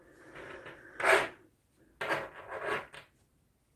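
Soft rubbing and rustling of hands working fluffy pom-pom yarn on metal knitting needles, in a few short bursts.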